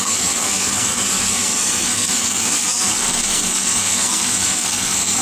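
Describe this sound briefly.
Kitchen tap running a steady stream of water into a stainless steel stockpot of meat and vegetables, filling it for broth.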